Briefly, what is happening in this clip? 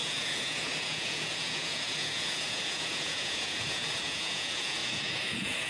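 Steam hissing steadily from a miniature live-steam locomotive's boiler as it stands in steam.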